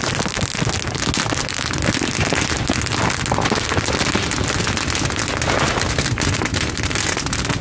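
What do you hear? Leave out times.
Small wood campfire crackling and popping steadily, a dense run of sharp snaps.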